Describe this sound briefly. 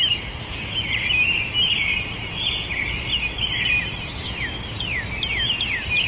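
Dawn chorus of many songbirds chirping at once: a dense, unbroken layer of short, falling, high chirps overlapping one another.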